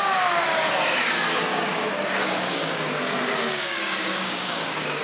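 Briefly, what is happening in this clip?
GT3 race car engines at speed. An Aston Martin Vantage GT3 passes with its engine note falling.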